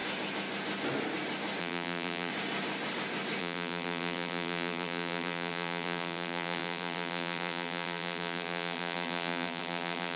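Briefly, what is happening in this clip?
Shellfish-processing machinery running steadily: a perforated stainless-steel conveyor line carrying top shell sea snails, a loud, even mechanical noise with a steady hum under it.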